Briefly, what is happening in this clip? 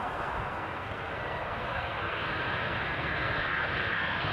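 Airbus A300-600 freighter's turbofan engines on final approach: a steady jet roar with a high whine that grows louder as the plane comes close.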